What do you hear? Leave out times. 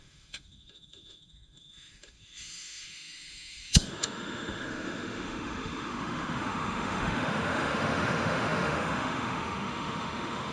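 Gas camp stove lit.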